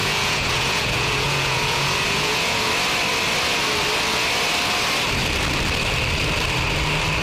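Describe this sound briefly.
Dirt-track race car's V8 engine at racing speed, heard from inside the cockpit, loud throughout.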